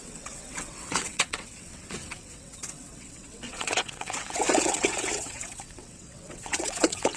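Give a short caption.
Wet clay waste and water poured from a bucket into a large metal basin of water, in several splashing pours with a few short knocks between them.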